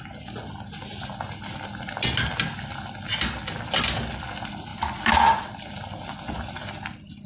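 Potato curry bubbling at a boil in an aluminium pot, with several sharp metal clinks from pot tongs gripping the pot's rim, the loudest about five seconds in. The bubbling cuts off abruptly about seven seconds in.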